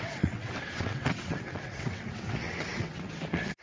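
Footsteps of a person walking at a steady pace on a rocky dirt trail, with a steady high drone underneath. The sound cuts off abruptly just before the end.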